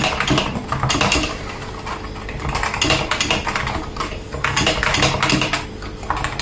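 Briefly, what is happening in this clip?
Continuous fast typing on a Cooler Master Novatouch tenkeyless keyboard with stock 45 g Topre switches and stock ABS keycaps: a dense, steady stream of keystrokes.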